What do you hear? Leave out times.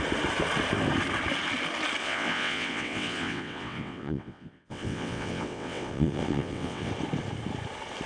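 Electric off-road golf cart driving over a rough woodland trail: a steady rushing noise with irregular knocks and thumps as it goes over bumps and ruts.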